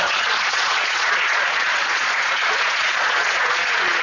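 Audience applauding, a steady run of clapping.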